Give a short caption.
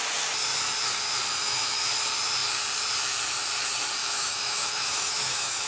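Electric angle grinder with a sanding disc grinding into a fibreglass boat hull, a steady, loud whine and hiss as osmosis blisters are ground back to solid glass.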